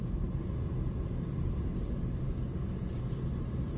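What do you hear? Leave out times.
A car driving along a sealed road: a steady low rumble of engine and tyre noise.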